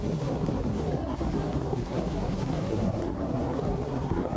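Steady wind rushing over the microphone of a boat under way, with the low drone of its motor underneath; a faint steady hum fades out about half a second in.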